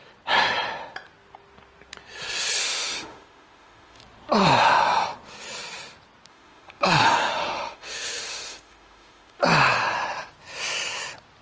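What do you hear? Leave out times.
A man breathing hard through a set of dumbbell flies.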